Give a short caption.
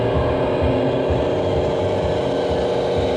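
Radio-controlled model truck running slowly with a steady, even-pitched engine-like hum that holds constant throughout.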